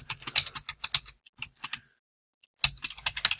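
Typing on a computer keyboard: a quick run of key clicks, a short pause a little past halfway, then more typing.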